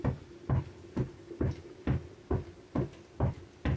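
Soft, evenly spaced knocking, a little over two thumps a second, over a faint steady hum.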